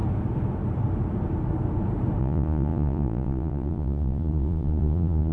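Steady low rumble of a car driving. A faint hiss above it dies away about three and a half seconds in.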